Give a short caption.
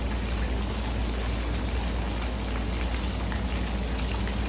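Chicken pieces deep-frying in a stainless steel pot of hot oil: a steady crackling sizzle, with a steady low hum underneath.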